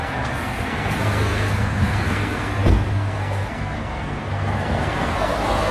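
Car engine idling with a steady low hum, and a car door shutting with a single thud about three seconds in.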